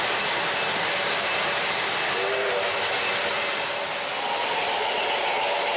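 O-gauge three-rail model trains running past close by: a steady rushing noise of wheels on the rails and the locomotive motors, with faint steady tones joining in after about four seconds.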